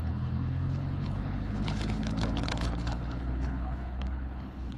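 A steady low engine hum, like a vehicle idling, with a thin plastic bag crinkling in bursts of clicks about two to three seconds in.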